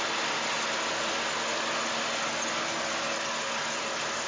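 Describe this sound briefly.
Iseki Japan 4075 rice combine harvester's diesel engine running steadily at close range.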